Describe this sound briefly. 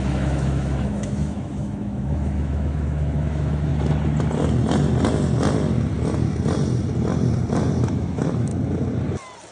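A 6x6 Dakar rally race truck's engine running hard under load as the truck drives past on dirt, loud and continuous across several shots, with pitch changing in steps.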